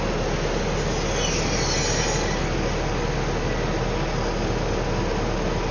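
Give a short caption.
Engine of the 1981 GDR-built passenger ferry running steadily underway, an even, loud drone heard from the bow deck.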